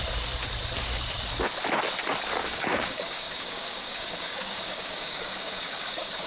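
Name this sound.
insects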